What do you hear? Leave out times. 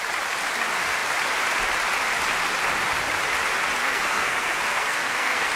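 The last of an orchestra's final chord rings out and fades.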